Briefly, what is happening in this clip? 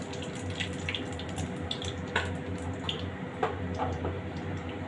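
Whole spices (cumin seeds, a bay leaf and a dried red chilli) sizzling and crackling in hot oil in a kadai, the tempering stage of an Indian curry.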